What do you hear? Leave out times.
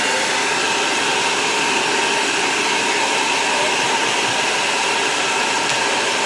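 Large pet grooming dryer blowing steadily: an even rush of air with a faint steady whine in it, holding at one level throughout.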